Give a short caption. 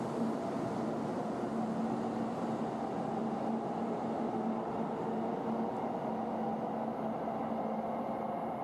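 Kyushu Shinkansen train pulling out alongside the platform.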